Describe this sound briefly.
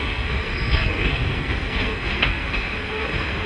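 JR KiHa 40 series diesel railcar approaching slowly, with a low engine rumble and its wheels clicking irregularly over the rail joints.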